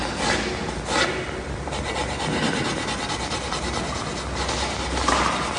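Pencil shading on paper on a drawing board: a series of quiet, irregular scratchy strokes as dark tone is laid in.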